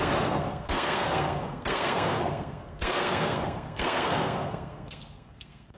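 Five handgun shots about a second apart, each with a long echoing decay.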